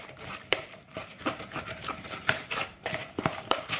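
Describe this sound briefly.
A plastic rice paddle stirring and pressing a wet, crumbly fish-bait dough against the side of a plastic bowl: a continuous run of irregular scraping and squishing strokes.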